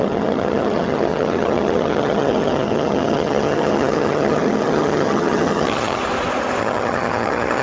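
Farm tractors driving past slowly in a convoy, their engines running steadily. The sound changes abruptly about six seconds in, becoming a little quieter.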